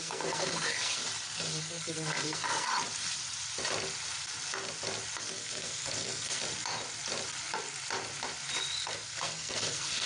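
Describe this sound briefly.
Masala of tomatoes and green chillies frying in oil in a metal pot, sizzling steadily, while a metal spoon stirs it, scraping and clinking against the pot many times.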